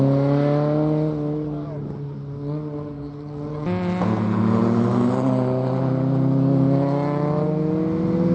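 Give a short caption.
Small hatchback's petrol engine pulling hard through a slalom course.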